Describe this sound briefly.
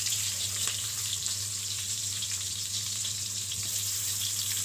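Small whole slit brinjals sizzling and crackling as they fry in oil in a kadai, with a steady low hum underneath.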